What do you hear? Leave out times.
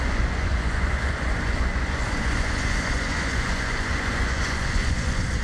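Wind buffeting the microphone over the running of a Stadler low-floor tram coming into a stop.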